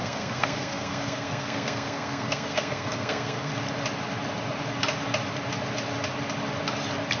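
A steady low hum, with scattered faint clicks and taps as a spoon stirs thick simmering kadhi in a non-stick wok.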